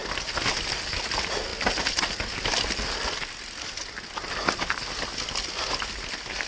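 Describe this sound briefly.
Mountain bike running fast down a dirt trail: tyres hissing over loose soil and roots, with many quick knocks and rattles from the bike over the bumps.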